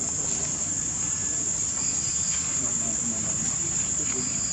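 Steady, high-pitched chorus of insects such as cicadas or crickets, with a second, fainter trill below it that comes and goes.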